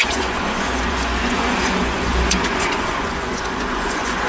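A steady low hum with a faint hiss. Over it come a couple of soft clicks right at the start and a faint one about halfway, as a wooden spoon scoops clarified butter from a plastic tub into an empty pot.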